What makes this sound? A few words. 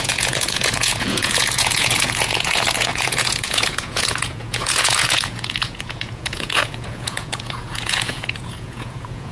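candy wrapper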